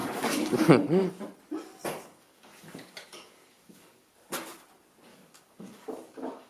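Brown paper bag crinkling and rustling loudly as a cat leaps into it and thrashes about, followed by scattered lighter rustles and crackles of paper. A short wavering voice-like sound comes about a second in.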